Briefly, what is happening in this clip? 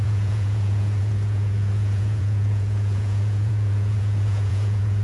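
Wind buffeting the microphone over water.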